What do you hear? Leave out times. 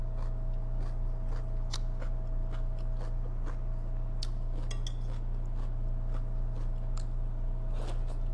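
Close mouth sounds of someone eating: scattered small wet clicks and smacks of chewing and slurping strands of food, with now and then a light clink of chopsticks. A loud steady low hum underlies it all, with a faint steady whine above it.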